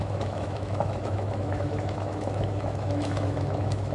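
Sambar simmering in an open pressure cooker, bubbling steadily, with a low steady hum underneath.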